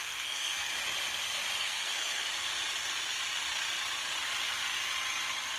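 Jigsaw running steadily as it cuts a notch into a pine one-by-two board.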